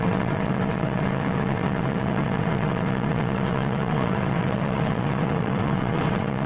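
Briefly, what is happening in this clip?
An engine running steadily, a constant even drone that neither rises nor falls.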